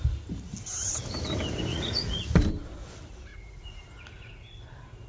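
Songbirds chirping faintly, with a low rustle through the first half and a single sharp click about two and a half seconds in.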